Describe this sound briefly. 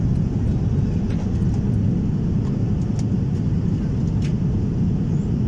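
Steady cabin noise of an Airbus airliner in flight: a constant low rumble of engines and airflow, with a few faint clicks over it.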